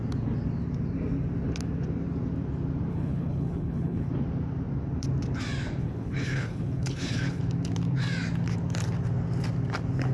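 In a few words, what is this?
crow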